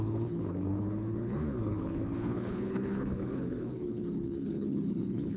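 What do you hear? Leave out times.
SSR150 small-wheel pit bike's air-cooled single-cylinder four-stroke engine, heard close up from the handlebars.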